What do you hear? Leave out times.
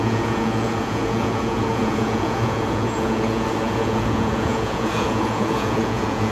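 Loaded iron-ore gondola wagons of a long freight train rolling past, a steady, unbroken rumble of steel wheels on the rails.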